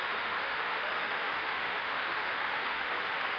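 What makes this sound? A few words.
audience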